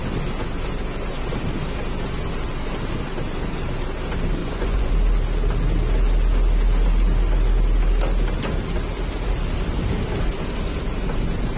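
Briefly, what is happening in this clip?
Heavy rain falling on a car's roof and windscreen, heard from inside the car as a steady hiss.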